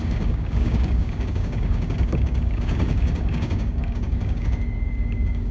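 Inside a New Routemaster hybrid double-decker bus driving along, heard from the upper deck: a steady low rumble with a constant hum. A faint high whine sounds for about a second near the end.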